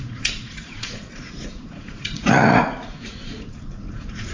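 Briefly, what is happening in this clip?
Spoons and dishes clinking and tapping lightly and irregularly.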